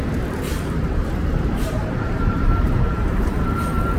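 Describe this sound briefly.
Montreal metro train running in the station.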